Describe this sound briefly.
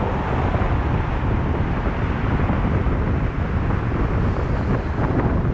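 Car driving through city traffic: steady engine, tyre and road noise.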